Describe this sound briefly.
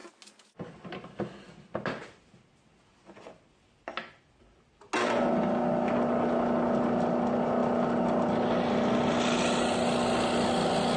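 Benchtop drill press: a few clicks and knocks of handling.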